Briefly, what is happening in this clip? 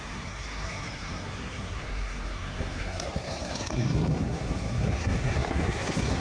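Ford Ranger Raptor's 2.0-litre bi-turbo four-cylinder diesel running steadily at low speed as the pickup crawls over soft, rutted ground.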